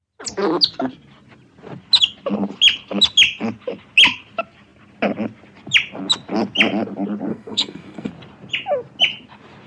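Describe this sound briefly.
Animal calls.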